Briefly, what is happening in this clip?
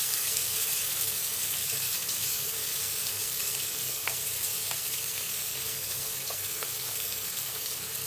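Raw shrimp sizzling as they fry with chopped garlic and onion in a nonstick wok.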